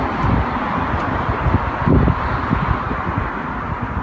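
Wind buffeting a handheld phone's microphone outdoors: an irregular, gusty low rumble over a steady background hiss, with one stronger gust about two seconds in.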